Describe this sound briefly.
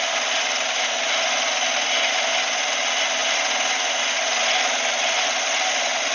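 Mini lathe boring out an aluminium part with a boring bar, cut dry.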